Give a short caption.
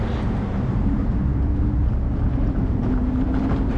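Steady low rumble of wind buffeting the microphone and wheels rolling over pavement on a moving electric kick scooter, with light clicks from bumps.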